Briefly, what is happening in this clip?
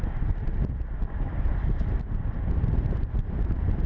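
Wind buffeting the microphone of a camera held out of a moving car's window, a loud, gusty low rumble over the car's road noise.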